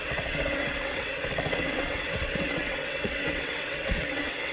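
Polaris electric hand mixer running steadily, its beaters churning a thick cottage-cheese batter in a stainless steel bowl.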